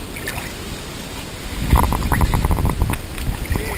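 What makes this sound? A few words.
water splashing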